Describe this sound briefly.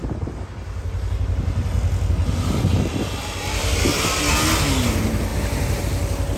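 Dirt bike engine revving, its pitch rising and falling as it runs through flood water.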